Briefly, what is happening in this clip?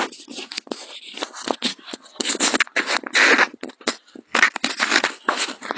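A man whispering prayer in uneven breathy bursts with short pauses, no voiced tone.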